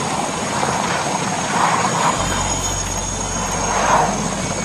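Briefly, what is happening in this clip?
Helicopter running loud and rough, its rotor beating, as it goes down in a crash.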